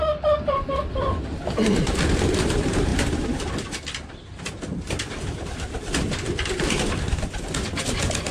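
Homing pigeons cooing in the loft, mixed with many short clicks and scuffs.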